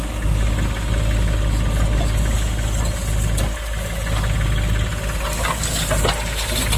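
JCB 3DX backhoe loader's diesel engine running steadily under load as the backhoe works, easing briefly about three and a half seconds in. Near the end, a bucket of soil pours into the tractor trailer with a short rattle.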